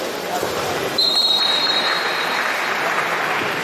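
Referee's whistle: one short, high blast about a second in, marking the goal in a water polo match, over a steady background of pool-hall crowd noise.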